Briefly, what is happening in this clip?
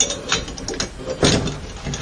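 Tub spout being screwed by hand onto its slip-on adapter on the copper stub-out: irregular clicks, knocks and scraping as it turns on the threads.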